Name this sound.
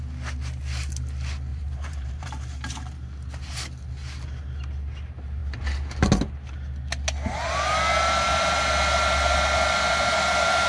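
heat gun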